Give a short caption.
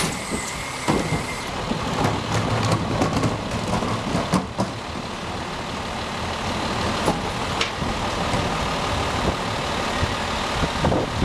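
Autocar ACX garbage truck with a split Heil Multitask SL body running at the kerb while its cart tipper dumps two carts and lowers.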